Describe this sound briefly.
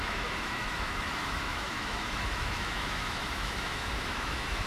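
Steady city street ambience: a continuous hum and rumble of road traffic, with no distinct single events.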